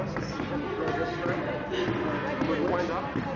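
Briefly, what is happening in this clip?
Punches landing on a hand-held padded strike shield.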